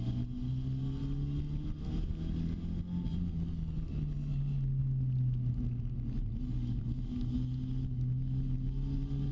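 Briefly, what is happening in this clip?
Rookie Rod stock car's engine heard from inside the cockpit while racing on an oval.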